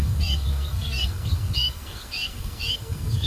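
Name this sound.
bird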